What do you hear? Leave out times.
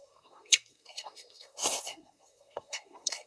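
A man chewing a mouthful of food close to the microphone: a run of irregular wet mouth clicks and smacks.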